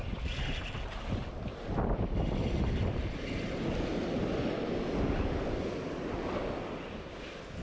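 Ocean surf washing up a sandy beach in swells, the largest surging in about one and a half seconds in, with wind rumbling on the microphone.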